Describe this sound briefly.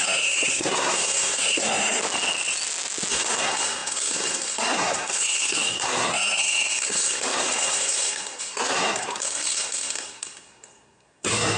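Consumer category F2 firework cakes firing a rapid, continuous stream of shots and crackling.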